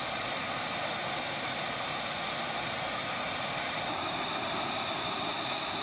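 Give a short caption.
F-35A fighters' Pratt & Whitney F135 turbofan engines running on the ground, a loud steady jet whine with a high tone over a broad rush.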